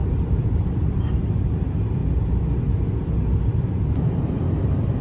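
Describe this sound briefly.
Airliner cabin noise in an Airbus A350-900 in flight: a steady low rumble of engines and airflow.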